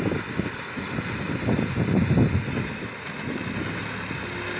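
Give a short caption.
Tractor engine running steadily as it pulls and drives a small PTO-driven round hay baler across a field, with irregular louder low rushes now and then.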